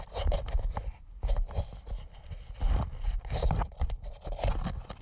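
Irregular heavy thumps and rustling scrapes from a camera being jostled against the wearer's body and clothing as they move. The hits come at uneven intervals, about once or twice a second.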